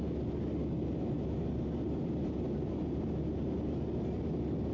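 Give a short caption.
Steady roar of an Airbus A319's jet engines and rushing airflow, heard inside the cabin over the wing during the climb after takeoff.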